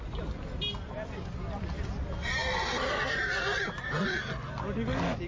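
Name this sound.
horse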